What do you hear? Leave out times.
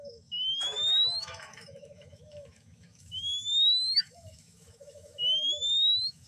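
Male Oriental magpie-robin calling.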